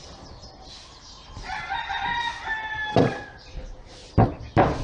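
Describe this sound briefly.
Hammer driving nails into a wooden kitchen drawer: a dozen or so sharp blows in uneven groups.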